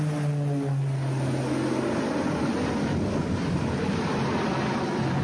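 Twin-engine turboprop running at high power as it passes low and close, with its pitch dropping about half a second in as it goes by. A steady, loud propeller-and-engine drone follows as the aircraft climbs away in a steep bank.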